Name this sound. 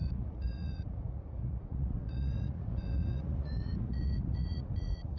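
variometer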